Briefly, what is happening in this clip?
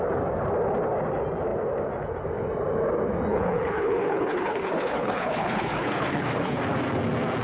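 Jet noise from a JASDF F-15 Eagle's twin turbofan engines as it manoeuvres overhead.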